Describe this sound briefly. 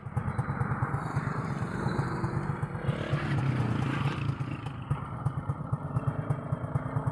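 Motorcycle engine of a passenger tricycle idling, with a fast, even pulsing.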